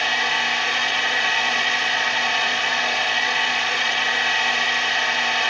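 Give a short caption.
Class 37 diesel locomotive sound (Legomanbiffo sound file) from a model's DCC sound decoder, played through an EM1 speaker in the fuel tanks: the engine idling steadily with a high whistle over the engine note.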